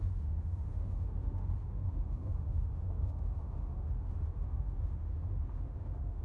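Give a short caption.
Car driving along an unpaved forest road, heard from inside the cabin: a steady low rumble of engine and tyres on the dirt surface.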